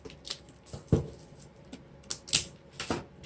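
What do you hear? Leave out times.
Hands unwrapping and handling a metal Blu-ray steelbook case: scattered light clicks, taps and plastic crinkles.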